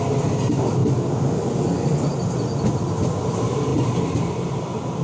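Taroko Express TEMU1000 tilting electric multiple unit rolling slowly past close by, with a steady low motor hum and a few clicks of wheels over rail joints.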